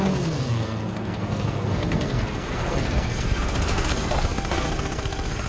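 War-film battle soundtrack: an aircraft engine sweeping past with its pitch falling over the first two seconds or so, then rapid machine-gun fire amid the din of battle.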